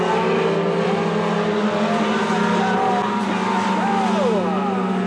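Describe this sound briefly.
Several front-wheel-drive race cars' engines running hard together, their overlapping engine notes rising and falling in pitch as the cars go round the track.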